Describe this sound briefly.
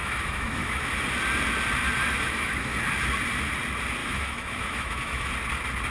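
Wind rushing over a GoPro HD Hero2 together with longboard wheels rolling on asphalt during a fast downhill run.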